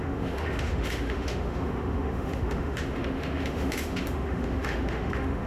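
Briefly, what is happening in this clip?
A cat eating from a plastic dish.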